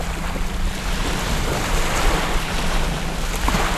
Soundscapes > Nature
Soft Waves With Slow Boat In Distance
Recorded with Zoom H6 XY-Microphone. Location: Aegina / Greece; placed on a stone on the beach close to the sand surface and the waves
beach, boat, field-recording, nature, ocean, sand, sea, water, waves